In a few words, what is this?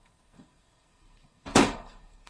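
knock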